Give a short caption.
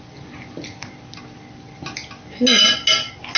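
Knives and forks clinking and scraping on dinner plates as people eat.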